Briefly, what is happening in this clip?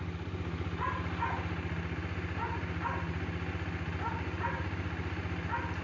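Bajaj Dominar 400's single-cylinder engine idling steadily, running now that a loose battery terminal that was sparking has been tightened.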